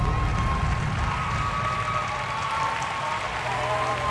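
Applause and faint cheering from a small crowd, an even clapping noise with a few voices calling out.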